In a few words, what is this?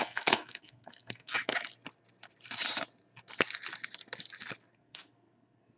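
card wrapper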